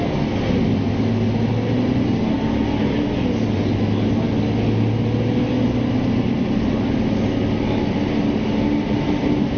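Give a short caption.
Scania K230UB city bus's Scania DC9 five-cylinder diesel engine and running gear, heard from inside the passenger cabin while the bus is under way.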